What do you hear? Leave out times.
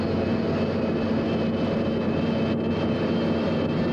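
Diesel truck engine droning steadily at road speed, heard from inside a moving cab.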